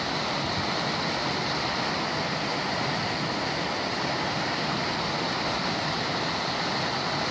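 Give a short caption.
River water tumbling over a weir, a steady rush of white water.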